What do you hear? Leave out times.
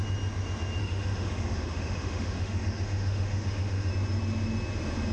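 Freight train passing on the track above.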